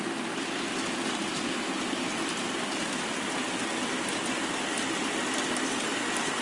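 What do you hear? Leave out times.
Several K'nex electric motors running steadily, turning the plastic gears and tape drives of a mechanical robot's control modules: an even whirring hum with scattered faint clicks.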